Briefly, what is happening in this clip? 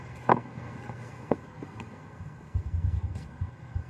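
Stones knocking against stone as they are set on a dry-stack wall: a few sharp clacks.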